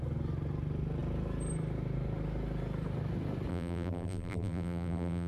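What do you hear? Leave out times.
Honda Biz step-through motorcycle's small single-cylinder four-stroke engine running steadily as it rides along.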